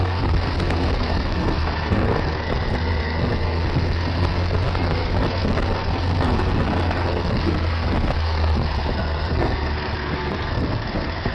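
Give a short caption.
Motorcycle engine running steadily on a downhill ride, under a loud rush of riding noise.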